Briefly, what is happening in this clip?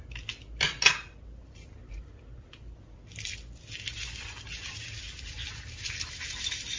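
Hands kneading and stretching a large mass of mixed slime, making scattered sticky pops and crackles.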